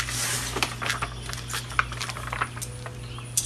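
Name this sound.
foil pans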